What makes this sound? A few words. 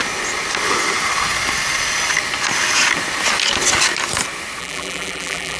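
clicks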